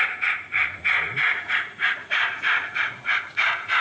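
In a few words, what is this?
model locomotive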